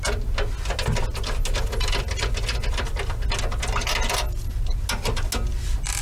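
Irregular light clicks and rattles of a steel desktop PC case and the CPU cooler's mounting bracket being handled and pushed back into place, with a few sharper knocks about half a second in and around four and a half seconds in.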